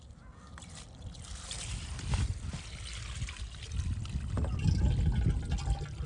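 Water trickling and gurgling out of a portable water pump's open drain plug as the water held in its suction hose drains, growing louder about halfway through.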